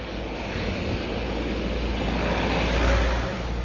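Outdoor street noise: wind rumbling on a phone microphone mixed with road traffic, swelling to a peak about three seconds in and then easing.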